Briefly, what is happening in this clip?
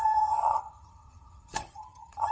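Caged zebra dove (perkutut) cooing.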